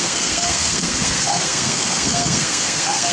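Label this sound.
ambient hiss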